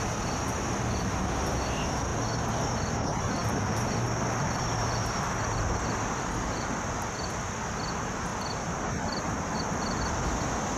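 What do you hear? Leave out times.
Insects trilling steadily at a high pitch.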